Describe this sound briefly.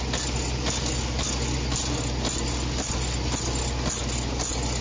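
Small tractor's engine running steadily while it pulls a compost spreader that is discharging.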